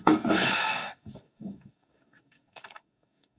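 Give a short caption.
Clicks and taps on a computer keyboard and mouse, with a few louder bursts of rustling noise.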